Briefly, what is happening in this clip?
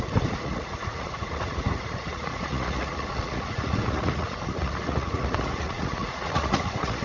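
Hubballi–CSMT express train's coaches running past on a curve: a steady rumble of wheels on rail, with a few sharp clicks as wheels cross rail joints.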